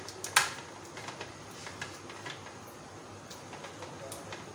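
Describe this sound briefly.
Whisk beating melted vegetable ghee in a steel saucepan as it cools in ice water: irregular light ticks and clicks as the whisk knocks the side of the pan.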